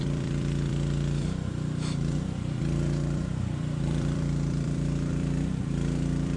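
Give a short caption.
Small engine running steadily, the generator powering the electrofishing gear. Its pitch sags briefly a few times.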